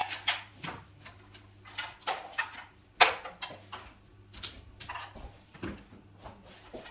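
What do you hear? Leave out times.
Fast-forwarded handling sounds of cables being cut and pulled off a CRT television: irregular clicks, snips and rattles of wire and plastic casing, over a steady low hum.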